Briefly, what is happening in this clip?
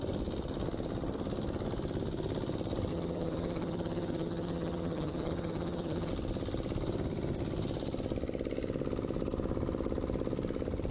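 Fishing boat's engine running steadily under way, a constant loud drone.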